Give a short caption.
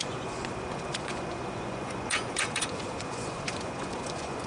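Handling knocks from a plastic bucket with a wire handle and a long pole.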